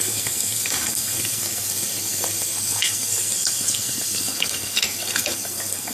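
Hot oil sizzling steadily around battered brinjal pakoras frying in a deep pan, with scattered sharp crackles and pops.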